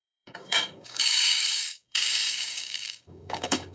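A sharp click, then about two seconds of hissing noise in two stretches. Near the end, a few short plastic clicks from the push-button lid of a plastic food storage container being pressed.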